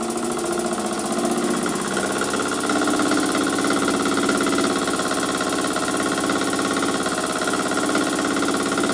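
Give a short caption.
Small Burnac Vulcan toy steam engine running steadily on live steam with a fast mechanical beat.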